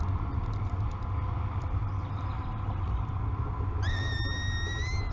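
A juvenile peregrine falcon gives one long, slightly rising wailing call about four seconds in, then a brief second note. A steady low rumble runs underneath.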